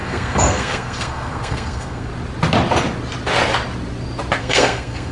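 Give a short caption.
Plastic produce crates being set down on a wooden trailer bed: about six separate knocks.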